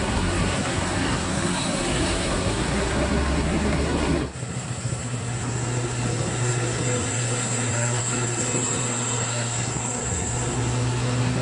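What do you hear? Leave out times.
Heavy diesel coach-bus engines working up a steep climb, the engine note rising and falling.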